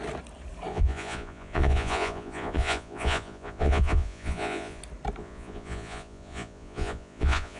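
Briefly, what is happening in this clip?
Close-up eating sounds.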